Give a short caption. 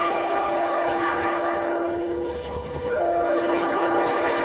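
Diesel freight locomotive HESR 701 sounding its multi-chime air horn in long blasts as it approaches the crossing.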